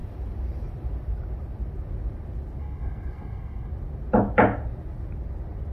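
Two quick knocks on a door, a little past the middle, over a steady low room hum.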